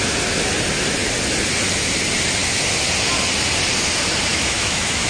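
Waterfalls pouring into a rock-edged plunge pool: a steady, even rush of falling water.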